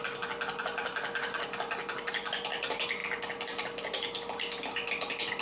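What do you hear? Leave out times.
Olive oil trickling slowly out of a bottle's pour-spout dispenser into a bowl of batter, with a fast, irregular run of small clicks and bubbly pops. The spout only lets the oil out slowly.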